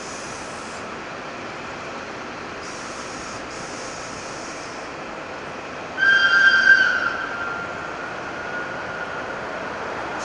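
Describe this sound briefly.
SBB Re 6/6 electric locomotive sounding its horn as a warning.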